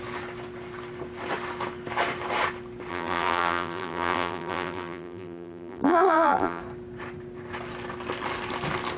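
Wrapping paper rustling and crinkling in several soft bursts as a small wrapped item is unwrapped by hand. A short, wavering hummed note from a woman, louder than the rustling, comes a little past the middle. A faint steady low hum runs underneath.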